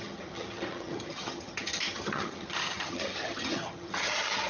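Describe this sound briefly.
Papers rustling and pens scratching as several people sign documents at a table, with sheets handled and turned over in a few short rustles.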